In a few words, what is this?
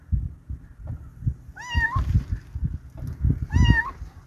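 kitten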